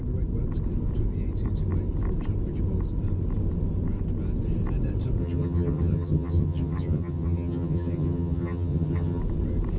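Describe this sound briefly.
Steady road and engine noise heard from inside a vehicle's cabin at motorway speed on a wet road, a loud even rumble throughout.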